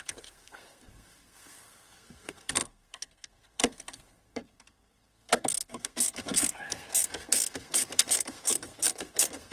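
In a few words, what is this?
screwdriver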